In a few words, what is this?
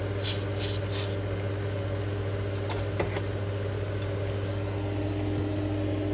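airbrush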